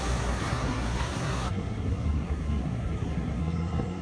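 Steady low rumble of city road traffic. About one and a half seconds in, the higher hiss drops away abruptly while the rumble goes on.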